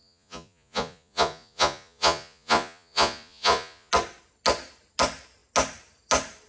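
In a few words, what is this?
wood chopping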